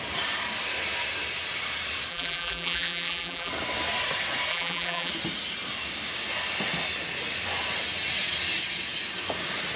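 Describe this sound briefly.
Covered hopper cars of a freight train rolling past close by: a steady hiss of steel wheels on rail with scattered clicks.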